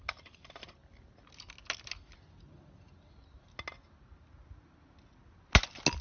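A spring airsoft gun is fired once at point-blank range into a clay pigeon. A sharp crack comes about five and a half seconds in, followed by a few light clinks of clay chipping. Scattered small clicks of handling come before it.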